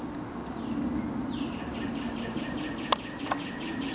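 A songbird singing a rapid trill: a high downslurred note, then a quick run of repeated notes, about six a second. Under it runs a steady low rushing noise, and two sharp clicks come about three seconds in.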